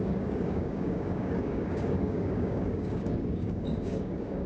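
Steady running rumble of a commuter train, the wheels rolling on the track, heard from inside the carriage.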